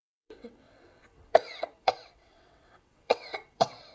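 A person coughing in two bouts of three short coughs each: the first bout about one and a half seconds in, the second near the end.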